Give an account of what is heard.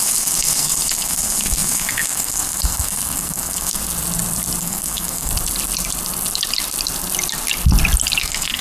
Sound effects > Objects / House appliances
Serving Champagne on Glass 3
Serving a full bottle of champagne in a glass. Can clearly make out the initial "gloob gloob" and afterwards the "fizz" of the bubbles.